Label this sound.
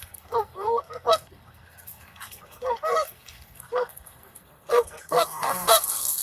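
goose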